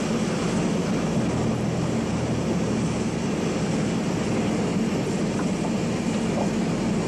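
Steady hiss and low rumble from a metre-gauge compound 2-4-6-0 Mallet tank steam locomotive standing with its train.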